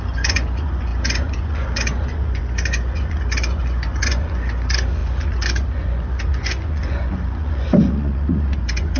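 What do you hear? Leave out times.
Ratchet chain load binder being cranked to tension a securing chain.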